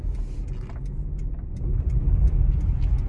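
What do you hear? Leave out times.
A car driving, with a steady low engine and road rumble.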